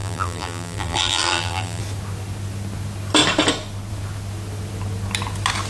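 Metal weights and their hanging hooks clinking and knocking as the creep-test loads are lifted off by hand: a few short clinks, about a second in, around three and a half seconds in, and again near five and a half seconds. A steady low hum lies underneath.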